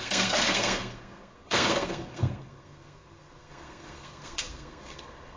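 A sheet pan of vegetables rattling and scraping onto the wire rack of a Breville countertop toaster oven, then a single sharp clack a little under two seconds in as the oven door shuts. A few faint ticks follow.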